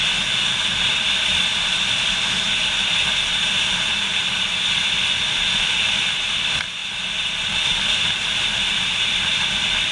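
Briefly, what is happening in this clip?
Motorcycle riding at steady speed.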